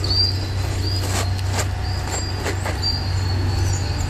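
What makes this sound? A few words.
leaf rustling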